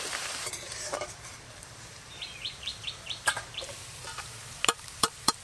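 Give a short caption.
Sliced onions sizzling as they deep-fry in mustard oil in an aluminium kadai, stirred with a spatula.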